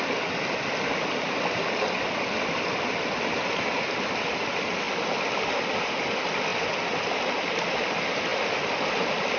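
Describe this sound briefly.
River rapids rushing and churning over boulders: a steady, unbroken roar of whitewater.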